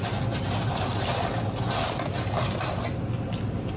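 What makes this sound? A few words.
chewing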